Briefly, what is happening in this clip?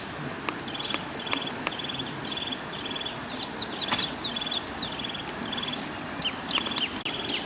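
Leafy branches rustling and shaking as they are pulled down by hand, in several brief loud bursts. Underneath, insects keep up a steady high drone and a repeated short chirping.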